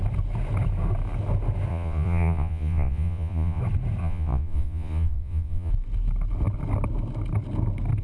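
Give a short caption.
Windsurf board planing at speed: water rushing and spraying under the board, with wind buffeting the microphone in a steady low rumble and a few sharp knocks from the chop.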